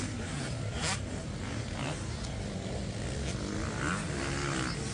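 A pack of motocross dirt bikes racing on a sand track, several engines revving at once, their pitches rising and falling as the riders work the throttle through the jumps.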